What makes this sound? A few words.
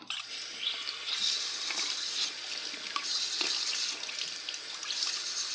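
water tap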